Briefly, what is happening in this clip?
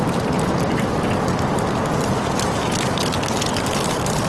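Outdoor city street ambience.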